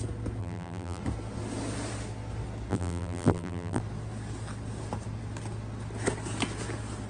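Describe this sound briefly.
Cardboard box being handled and opened, with scattered knocks and rustling of packing paper over a steady low hum.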